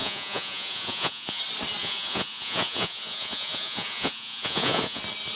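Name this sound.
angle grinder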